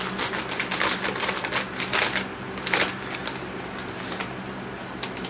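A Cheetos Xtra Flamin' Hot snack bag crinkling as it is handled and turned over: a dense run of crackles for about three seconds that then thins to a few scattered crinkles.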